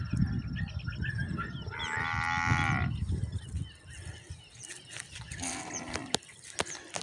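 A cow moos once, about one and a half seconds in, for just over a second. A low rumble fills the first half, and faint bird chirps and a few clicks follow.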